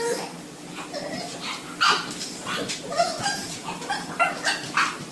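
Pug puppy play-barking: a string of short, high yips and barks, the sharpest about two seconds in.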